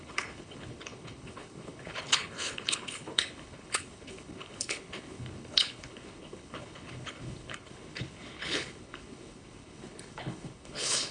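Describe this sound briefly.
Close-up eating sounds of a person chewing a mouthful of bún bò Huế noodles and beef, with many irregular short clicking sounds.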